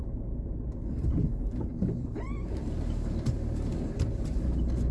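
Citroën Berlingo Multispace van driving slowly, its engine and tyres giving a steady low rumble heard from inside the cabin.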